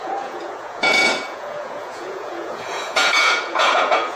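Metal kitchenware clattering: one sharp clank about a second in, then a quick run of clanks with a short metallic ring between about three and four seconds in.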